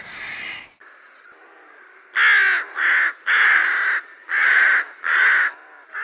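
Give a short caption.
Rooks cawing.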